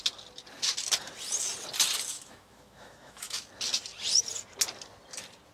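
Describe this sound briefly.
A steel tape measure being pulled out and handled: a run of irregular clicks and rattles from the blade and its case, with a few short scraping zips as the blade slides out.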